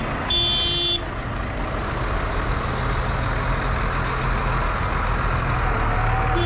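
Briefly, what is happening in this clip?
Diesel tractor engines running as a procession of tractors passes.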